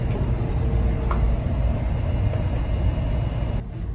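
Steady low background rumble with a faint click about a second in; the rumble drops in level near the end.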